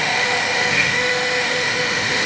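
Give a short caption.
CNC router spindle running with a steady high whine while its bit carves a relief into a wooden panel, the cutting noise continuous, with a couple of brief ticks.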